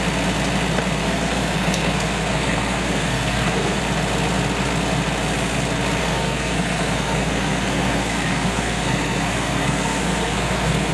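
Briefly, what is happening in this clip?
Takeuchi TB216 mini excavator's small diesel engine running.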